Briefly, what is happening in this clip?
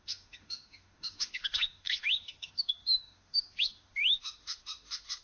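Fantail songbird singing.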